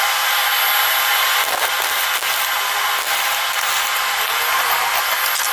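Arc welding on a steel car wheel rim: a steady crackling hiss with scattered sharp clicks of metal.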